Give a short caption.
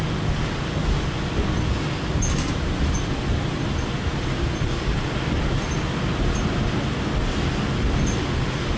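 Cabin noise inside a New Flyer XDE60 diesel-electric hybrid articulated bus under way.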